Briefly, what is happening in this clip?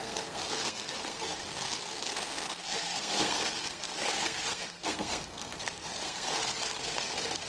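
Clear cellophane crinkling continuously as it is wrapped around a gift basket and gathered and twisted at the top by hand, a dense run of small crackles.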